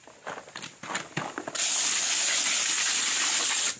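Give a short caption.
Garden hose spray nozzle spraying water onto harvested peanuts in a plastic crate to wash them.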